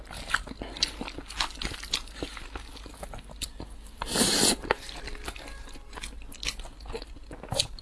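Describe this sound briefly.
Close-miked eating sounds of a person chewing a mouthful of mapo tofu and rice.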